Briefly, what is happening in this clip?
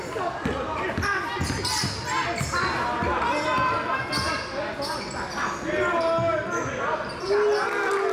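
A basketball bouncing repeatedly on a hardwood gym floor during live play, with voices calling out on and around the court.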